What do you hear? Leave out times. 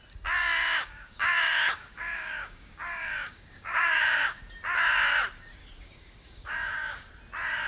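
Hooded crows cawing: a long run of about fifteen harsh caws, each dropping a little in pitch, mostly coming in twos and threes.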